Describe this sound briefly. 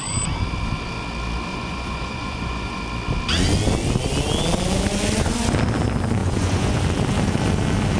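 DJI Phantom 2 quadcopter's four electric motors and propellers, recorded by the camera riding on the drone.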